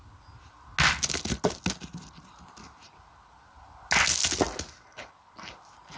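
Two pétanque shots about three seconds apart: each a sharp clack of a thrown steel boule striking, followed by a brief rattle of smaller knocks as the boules bounce and roll.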